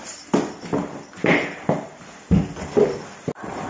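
Footsteps on a hard floor, a sharp knock about twice a second as someone walks briskly. Near the end they give way suddenly to a steady rush of outdoor air noise.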